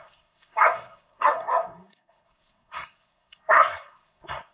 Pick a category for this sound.
Sound effects > Animals